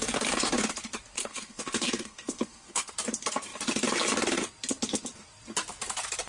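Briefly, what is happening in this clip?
Carrion crow bathing in a plastic basin of water, splashing with its wings and head in repeated short bouts, water pattering on the wooden floor.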